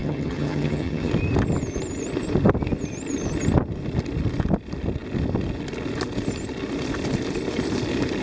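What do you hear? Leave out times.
Mountain bike descending a bumpy dirt trail: a steady rattle and rumble from the tyres and frame over the ground.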